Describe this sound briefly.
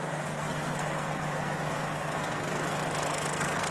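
D13E diesel locomotive's engine running with a steady low hum as it hauls its train past.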